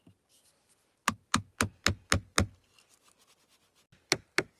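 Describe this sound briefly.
Wood chisel driven into a log by hammer blows, cutting a round socket.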